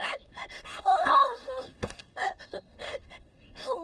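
A woman sobbing: short gasping breaths broken by wavering crying cries, the loudest cry about a second in.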